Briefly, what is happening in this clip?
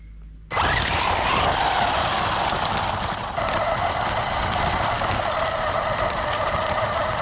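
Onboard sound of an RC car driving over a rough road with dry leaves: the motor whines, rising and falling in pitch with the throttle, over the rattle and hiss of the tyres.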